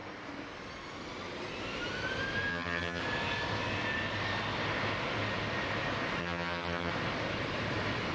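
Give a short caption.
Airliner's engines spooling up for takeoff.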